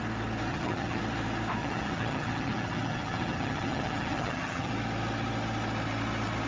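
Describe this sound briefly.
Four-cylinder Perkins diesel engine of a 1998 JCB 210S Series II backhoe loader running steadily while the backhoe arm digs.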